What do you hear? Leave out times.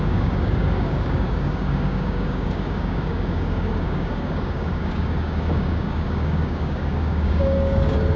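Inside a 2007 Nissan Diesel Space Runner RP city bus under way: its diesel engine and road noise run as a steady rumble through the cabin.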